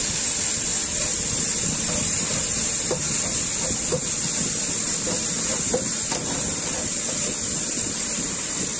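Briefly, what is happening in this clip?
Minced garlic and satay hot-pot paste sizzling in hot oil in a nonstick frying pan.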